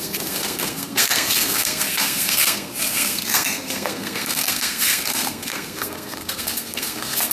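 Cardboard packaging being handled: a box slid out of its sleeve and opened, with paper and a plastic bag rustling, in irregular scrapes, taps and clicks.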